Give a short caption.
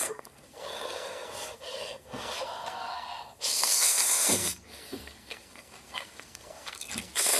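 A person slurping spicy instant ramyeon noodles.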